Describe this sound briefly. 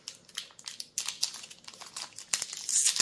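Foil wrapper of a Magic: The Gathering collector booster pack crinkling as it is torn open and handled, a dense run of crackles with a couple of short lulls.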